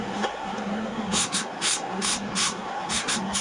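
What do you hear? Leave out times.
MIG welder laying short, spaced tack welds on a sheet-steel wheel arch repair panel, which keeps the heat down so the panel does not warp. The arc crackles in separate bursts.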